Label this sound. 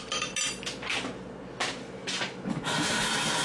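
spoon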